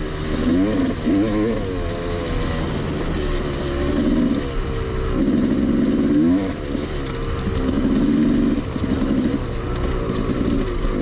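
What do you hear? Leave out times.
Dirt bike engine revving up and down over and over as the rider rides, the pitch rising and dropping again many times.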